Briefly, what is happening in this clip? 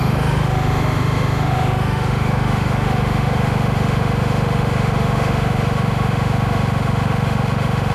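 Honda GB350's air-cooled single-cylinder engine and exhaust running while the motorcycle rides along at a steady speed. The low exhaust note holds a near-constant pitch throughout.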